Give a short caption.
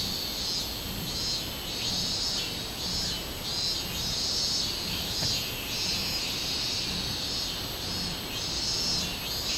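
Robust cicadas (minmin-zemi) singing in a dense chorus: a continuous high, pulsing buzz that swells and fades without a break.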